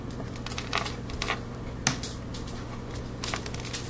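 Wire snippers cutting through a coil of wire, snipping off jump rings one at a time: a string of sharp, irregular clicks.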